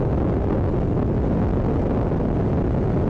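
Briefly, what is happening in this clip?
Suzuki Hayabusa's inline-four engine pulling hard at high speed, with a steady rush of wind over the microphone.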